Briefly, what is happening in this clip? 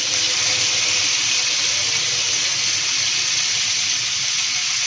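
Salted fish frying in hot oil in a wok.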